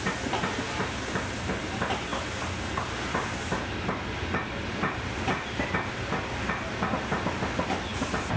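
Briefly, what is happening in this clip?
Industrial post-bed sewing machine stitching leather.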